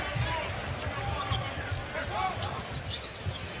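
Live basketball game sound from the arena floor: a ball dribbling on the hardwood court over a steady crowd murmur, with short high sneaker squeaks scattered through.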